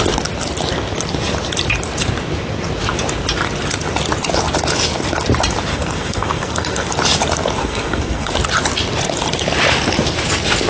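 Dog eating from a stainless steel tray: wet lapping, chewing and mouth smacks in small, irregular clicks.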